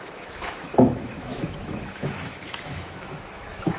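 A wooden paddle working a small wooden boat through calm river water. It gives irregular splashes and knocks, the loudest about a second in and a few smaller ones after, over a steady background rush.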